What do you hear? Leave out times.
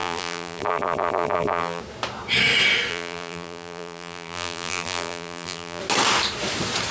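Knuckles rapping on an apartment door.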